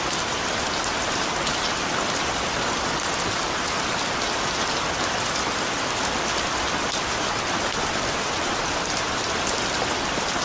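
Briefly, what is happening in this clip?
Steady rain with many small, scattered drop ticks, an even hiss that does not change.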